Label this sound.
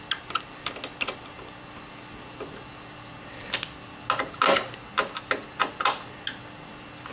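screwdriver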